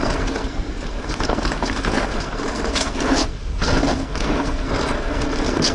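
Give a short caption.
Mountain bike being ridden down a rocky dirt singletrack: steady tyre noise over dirt and loose rocks, with the bike rattling and clicking over the bumps.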